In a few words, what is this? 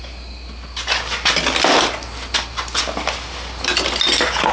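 cordless drill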